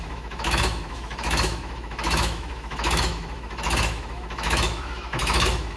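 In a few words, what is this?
machine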